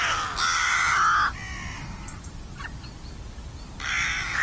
Green Ln, Malton, UK - A gathering of rooks and crows ...
A gathering of rooks and crows ... open lavalier mics clipped to sandwich box ... on the edge of a ploughed field ...
16 October, 07:30